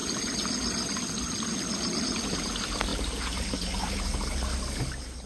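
Small forest stream flowing and trickling steadily, fading out near the end.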